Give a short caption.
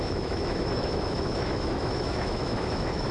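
Small motorboat running at speed across open water: a steady engine drone mixed with wind buffeting the microphone and water rushing past the hull.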